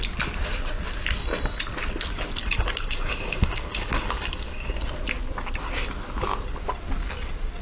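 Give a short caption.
Close-miked chewing and lip-smacking of two people eating chicken biryani by hand: a dense, irregular run of wet mouth clicks.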